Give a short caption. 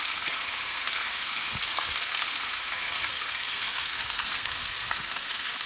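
Pork ribs and pork neck searing in oil on a hot flat griddle plate, sizzling steadily.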